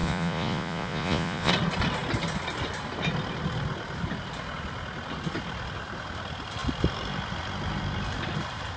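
Kubota M6040 SU tractor's diesel engine running steadily as it pulls a disc plough through dry soil. A sharp knock sounds about one and a half seconds in, with a few fainter knocks later.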